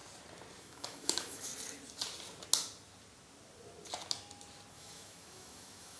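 Kitchen knife cutting lines through a sheet of kaju katli (cashew fudge), the blade scraping and tapping on the board beneath. A few faint scrapes and light clicks, the sharpest about two and a half seconds in.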